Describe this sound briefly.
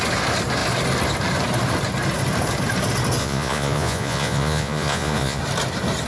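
John Deere 6330 tractor's diesel engine running steadily under load, with the mechanical clatter of a New Holland 370 small square baler picking up and compressing hay into bales.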